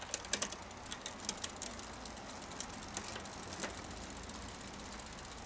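Bicycle chain clicking and clattering across the rear cassette sprockets as the SRAM GX rear derailleur is pushed by hand, with the Shimano rear hub's freehub pawls ticking as the wheel coasts. The irregular clicks give way about two-thirds of the way through to a fast, even ticking.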